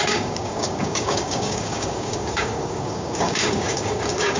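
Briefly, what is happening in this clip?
Charcoal fire under a whole spit-roasting pig: a steady low hiss with about five sharp crackles and pops scattered through it.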